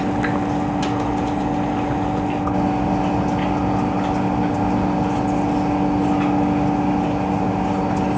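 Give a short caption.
A steady hum made of several constant tones.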